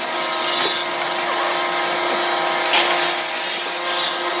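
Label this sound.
mortiser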